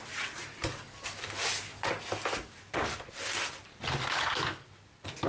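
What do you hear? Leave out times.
Irregular knocks, thuds and rubbing from working a hinged wooden foam press used to form a heated Kydex holster sheet: the softened sheet is handled on the foam, and the wooden lid is shut and pressed down.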